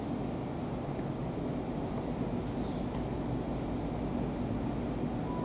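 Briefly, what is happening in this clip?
Steady low room noise of a large hall, with a few scattered sharp clicks.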